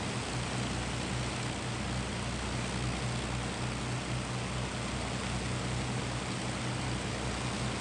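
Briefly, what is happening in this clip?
Avro Lancaster bomber's Rolls-Royce Merlin V12 piston engines running steadily on the ground, the aircraft standing still, with a low, even propeller drone.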